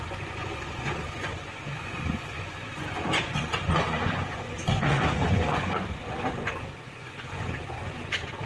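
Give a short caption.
JCB 3DX backhoe loader's diesel engine running steadily as its backhoe bucket digs and drags through a pile of rocks, with irregular clatter and knocks of stones scraping and tumbling.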